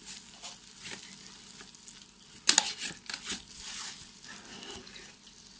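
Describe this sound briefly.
A hand mixing flour into a wet dough in a plastic bowl: soft squishing and rustling.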